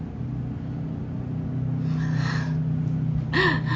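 A person sniffing at cupped hands held to the nose: one breathy sniff about two seconds in, over a steady low hum. A short voiced laugh follows near the end.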